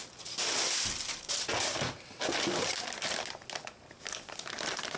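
Clear plastic bags crinkling and rustling as they are handled and pulled out of a cardboard box, in irregular bursts of crackling.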